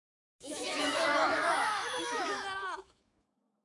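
Many children's voices shouting together at once, overlapping, starting about half a second in and cutting off sharply after about two and a half seconds.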